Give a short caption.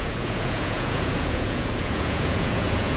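Sydney harbour ferry under way: its engines run with a steady low drone while the propeller wash churns the water in a constant rushing hiss, with some wind on the microphone.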